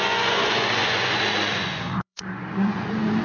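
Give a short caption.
Car engine pulling at full throttle on a chassis dyno.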